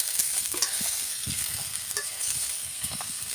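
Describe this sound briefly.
Food frying in oil in a steel bowl.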